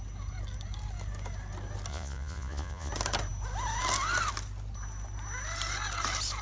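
Electric motor and geared drivetrain of a scale RC crawler (Axial Jeep Rubicon) whining as it climbs over leaf litter, the pitch rising and falling with the throttle and strongest about three and a half to four and a half seconds in.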